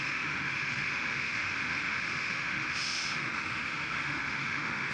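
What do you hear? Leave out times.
Steady wind rush over the microphone of a camera on a road bike riding at about 28 mph, with tyre noise on the tarmac underneath.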